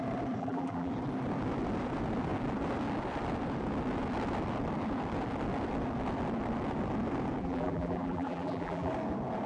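Singapore MRT train running at speed through an underground tunnel, heard from inside the carriage as a loud, steady rumble and rush of wheels on rail and air. A motor whine fades out as the sound begins, and a fainter one comes back near the end.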